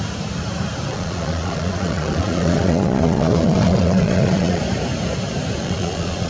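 Steady engine drone of a passing vehicle, swelling louder a few seconds in and then easing off.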